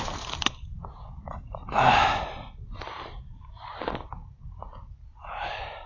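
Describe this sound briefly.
Crunching of snow and slushy ice at an ice-fishing hole as a bare hand reaches into it and pulls up a tip-up's line, in a series of short scrapes.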